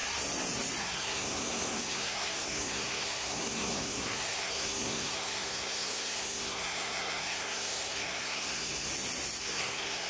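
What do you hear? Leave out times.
Handheld electric power tool running steadily and loudly with a hissing edge, worked against the tiled wall and floor during tile removal.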